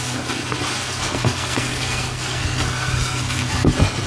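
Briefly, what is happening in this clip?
Hands rummaging in a cardboard box around a plastic-bagged figure: scattered light knocks and rustles.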